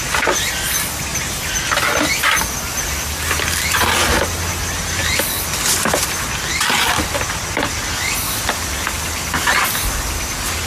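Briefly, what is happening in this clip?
Empty plastic flower pots knocking and clacking as they are lifted and stacked into one another.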